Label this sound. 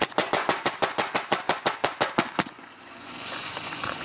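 paintball marker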